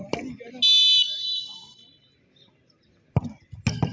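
A referee's whistle blown once in a short, loud blast to signal a penalty kick, then, a couple of seconds later, the thud of the football being kicked, with another knock about half a second after it as the ball reaches the goal.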